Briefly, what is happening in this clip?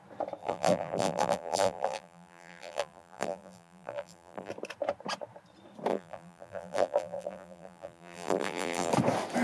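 Scattered sharp clicks, taps and rattles of small plastic and metal parts being handled: a USB power meter and constant current load tester being fitted into a dashboard USB port.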